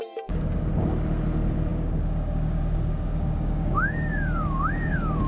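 A John Deere 17G mini excavator's diesel engine running steadily. About four seconds in, a short wavering whistle swoops up and down three times over it.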